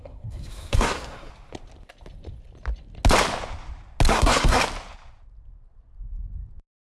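A few running footsteps, then a sharp bang about a second in, a loud burst at about three seconds and a rapid cluster of loud bangs just after four seconds. The sound cuts off abruptly to silence near the end.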